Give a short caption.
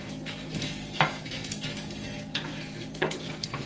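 Pumpkin seeds and sesame seeds toasting dry in a non-stick frying pan, stirred with a wooden spatula: scraping and rattling, with scattered sharp clicks and knocks of the spatula on the pan.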